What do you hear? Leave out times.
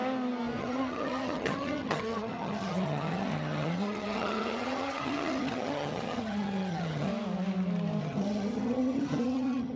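Rally car engine revving hard and letting off again and again, the pitch rising and falling as it drives through tight turns.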